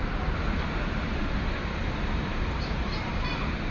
YiTong Park, Taipei - Sitting in the park
Children and adults, Environmental sounds, Motorcycle sound, Traffic Sound, Binaural recordings, Zoom H4n+ Soundman OKM II